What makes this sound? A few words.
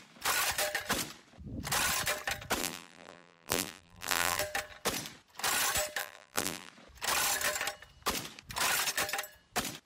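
shotgun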